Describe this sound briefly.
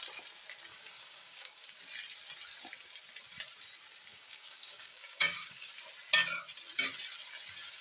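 Sliced bitter gourd sizzling as it fries in hot oil in a metal kadai.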